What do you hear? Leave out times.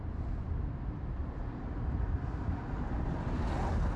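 Steady road-traffic rumble.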